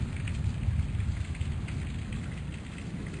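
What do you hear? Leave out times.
Heavy rain falling steadily in a thunderstorm.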